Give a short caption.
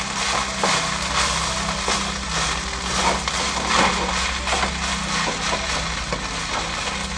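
Fried rice sizzling in oil in a hot wok while a wooden spatula stirs it, with frequent scrapes and light knocks of the spatula against the wok's sides.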